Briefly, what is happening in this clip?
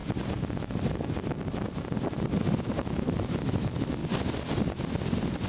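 Strong wind buffeting the microphone: a dense, unsteady low rumble with no speech.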